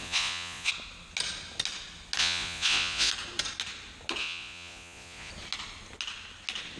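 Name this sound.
hammer and chisel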